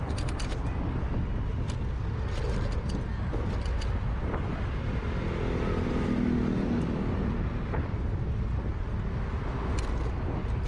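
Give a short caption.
Steady wind rumble on the microphone of a camera riding along on a bicycle, mixed with road and street traffic noise.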